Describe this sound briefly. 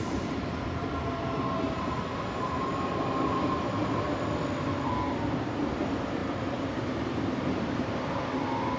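Red S-Bahn electric multiple unit running through the level crossing.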